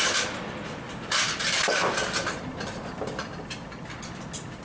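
Hard objects clattering and clinking as they are handled, in two short bursts near the start and around one and a half seconds in, with a brief scrape or squeak near two seconds, then a few light scattered clicks.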